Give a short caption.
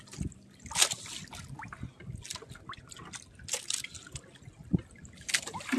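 Sea water splashing and trickling, with scattered sharp knocks and clatter throughout.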